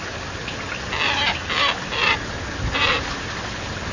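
A bird calling: four short calls in quick succession, a little over half a second apart, starting about a second in.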